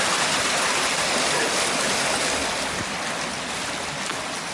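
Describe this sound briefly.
Swollen rainwater rushing down a stone-lined ditch after a heavy downpour.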